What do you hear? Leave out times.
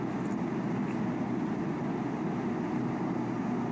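Fire engine's diesel engine idling steadily.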